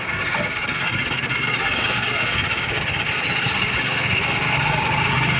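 A motor vehicle engine running, slowly getting louder.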